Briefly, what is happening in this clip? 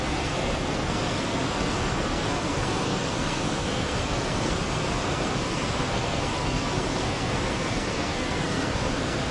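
Waterfall: a steady rush of falling water, even and unbroken.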